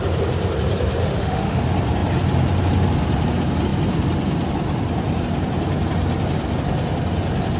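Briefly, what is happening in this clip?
Kartar combine harvester running while cutting and threshing paddy: a steady, heavy drone of the engine and threshing machinery, with a strong low hum and no change in level.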